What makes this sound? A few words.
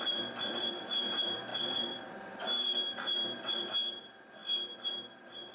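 grinder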